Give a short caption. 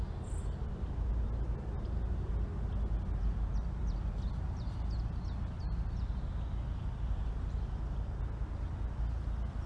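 Steady low ambient background rumble, as in a field recording.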